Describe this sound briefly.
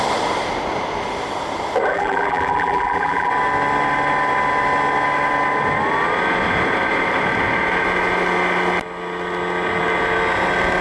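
Wind rushing over the onboard microphone of a fixed-wing FPV plane.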